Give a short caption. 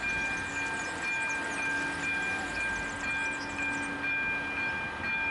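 Level-crossing warning bell ringing in an even, repeating rhythm.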